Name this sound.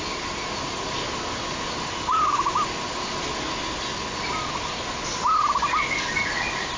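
dove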